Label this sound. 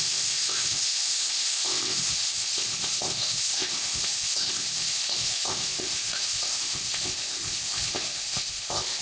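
frying food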